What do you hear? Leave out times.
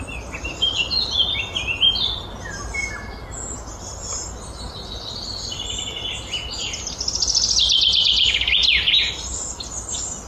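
Birds chirping and calling.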